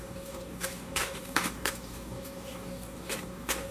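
A tarot deck being shuffled by hand, giving about half a dozen short, irregular card snaps over the steady trickle of a small tabletop water fountain, with a faint steady hum under it.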